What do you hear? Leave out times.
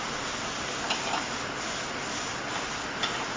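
Food sizzling in frying pans on a gas range under a steady hiss, with occasional knocks and scrapes of utensils against the pans.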